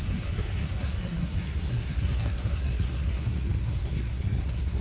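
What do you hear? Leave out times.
Cabin sound of a Beech 18's twin radial engines as it rolls over a grass strip.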